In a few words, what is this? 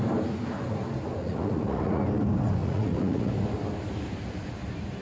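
jet aircraft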